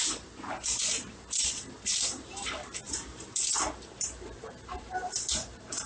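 Parchment paper lining a baking pan rustling and crinkling in a series of short, irregular bursts while soft cream cheese is spread over it.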